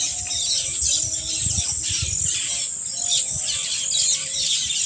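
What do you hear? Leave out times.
Outdoor ambience of many birds chirping over a steady high-pitched insect buzz, with wind rumbling irregularly on the microphone.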